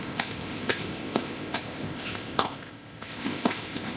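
Lamb in tomato gravy sizzling in a kadhai while a spatula stirs and scrapes the pan, knocking against it about twice a second. The sizzle drops briefly about three seconds in, then comes back.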